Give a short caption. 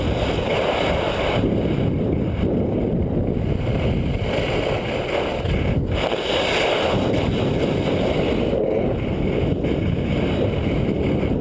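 Wind rushing over the camera's microphone during a fast ski descent, mixed with skis sliding on groomed snow.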